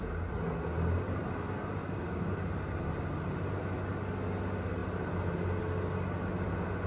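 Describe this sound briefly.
Interior running noise of a JR Kyushu YC1 hybrid diesel railcar under way.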